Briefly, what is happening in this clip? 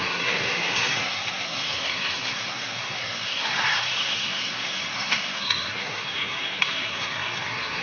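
Steady noise of road traffic from a busy street, with a few short, higher-pitched sounds, some in quick runs, standing out over it now and then.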